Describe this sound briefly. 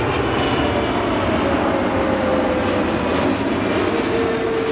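Jet engine noise from a Boeing 777 freighter's two GE90 turbofans on landing approach. It grows steadily louder as the aircraft nears and passes close by, with an engine whine that drops in pitch as it goes past.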